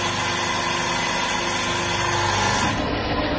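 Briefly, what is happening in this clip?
Hydraulic press running, a steady motor-and-pump whir with a low hum, as the ram presses down on a chocolate-coated ice cream cone.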